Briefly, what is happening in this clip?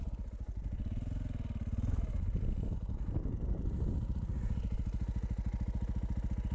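Dirt bike engine revving up and down repeatedly under load as the bike climbs steep dirt slopes.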